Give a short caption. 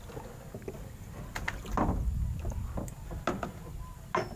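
Water splashing and sloshing around a small boat on the river: a handful of short, separate splashes and light knocks.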